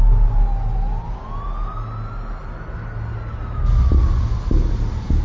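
An emergency-vehicle siren wailing slowly, falling, rising and falling again in one long sweep, over a deep low rumble that is loudest at the start. Near the end, three low thuds come about half a second apart.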